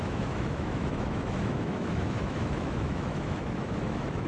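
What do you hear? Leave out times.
Steady wind rushing over a GoPro Hero 5 Black's microphone on a scooter moving at about 53 km/h, mixed with road and riding noise. It is an unbroken, even noise that is heaviest in the low range.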